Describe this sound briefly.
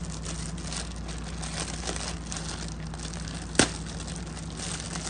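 Clear plastic bag crinkling and crackling as a plush toy sealed inside it is handled and unwrapped, with a few sharp clicks.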